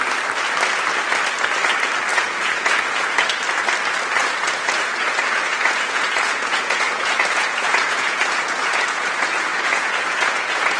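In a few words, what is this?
applause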